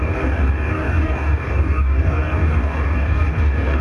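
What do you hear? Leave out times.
Light aeroplane's engine and propeller running steadily in flight, with a steady drone over rushing air.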